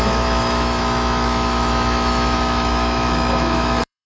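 Single-serve coffee machine's pump humming steadily as it brews coffee into a cup.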